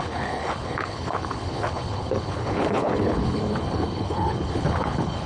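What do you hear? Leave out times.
Footsteps of someone on the move, a string of light, irregular steps and knocks.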